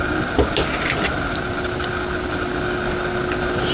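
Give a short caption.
Small scattered clicks and scrapes of a metal weeding hook and tweezers picking leftover bits of vinyl stencil off a painted wooden round, over a faint steady hum.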